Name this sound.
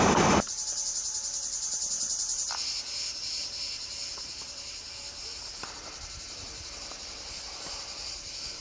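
noise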